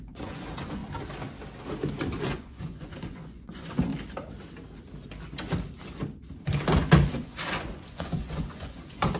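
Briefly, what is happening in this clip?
Cardboard box being slit open with a utility knife and handled, with irregular scraping, rustling and knocks of cardboard.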